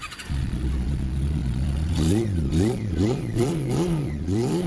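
Honda CB400 café racer motorcycle engine running at a steady idle, then blipped by the throttle about six times in quick succession, the pitch rising and falling about twice a second.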